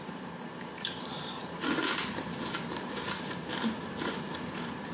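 A person biting into and chewing a crispy fried piece of food, with soft crunches, the clearest about two seconds in.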